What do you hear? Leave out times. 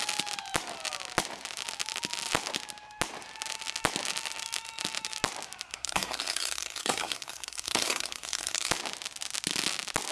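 Fireworks display: aerial shells bursting in a rapid, irregular string of sharp bangs, with crackling between the reports.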